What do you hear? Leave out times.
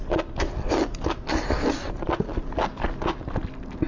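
Close-miked eating sounds: steady wet chewing with many small crisp bites and crackles, as raw red chili peppers and chili-coated enoki mushrooms are bitten and chewed.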